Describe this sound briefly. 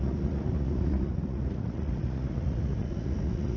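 Police motorcycle's engine running steadily under the rider as it cruises and slows, a continuous low rumble.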